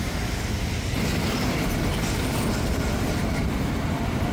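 Motorcycle engines and road traffic running together as a steady rumble, which grows louder about a second in.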